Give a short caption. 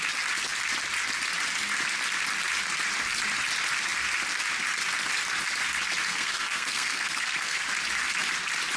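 Large theatre audience applauding at a curtain call: dense, steady clapping that holds at an even level throughout.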